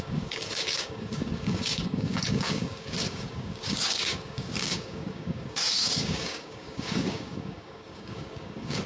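Plastic packaging rustling and crinkling as a parcel is unwrapped: a plastic sack is pulled off a cardboard box wrapped in stretch film. It comes in a series of short, sharp bursts, the loudest about five and a half seconds in.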